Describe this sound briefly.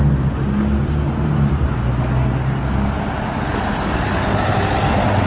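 A camper van's engine running close by with a steady low hum.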